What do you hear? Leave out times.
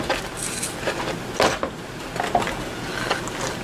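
Sharp clicks and light knocks of hands handling pizza in a cardboard pizza box.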